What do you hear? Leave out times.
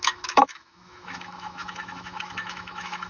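Small metal clicks, ticks and scraping of a hand tool worked on tractor wiring.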